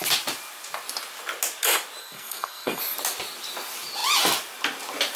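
Handling noises on a scooter: scattered light clicks and knocks, one sharper knock about one and a half seconds in and a short squeak about four seconds in.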